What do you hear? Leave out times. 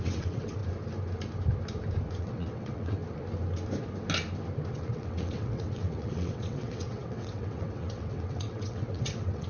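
Scattered light clicks and taps of fingers and food against plates and a small serving bowl as people eat by hand.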